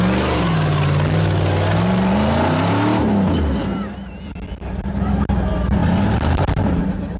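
A 4x4 off-road rig's engine revving hard: the pitch climbs, dips and climbs again over about three seconds, then drops back to a lower, rougher running sound.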